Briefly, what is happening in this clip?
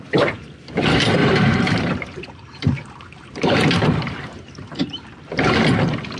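Tohatsu 9.8 two-stroke outboard being pull-started cold with the choke out.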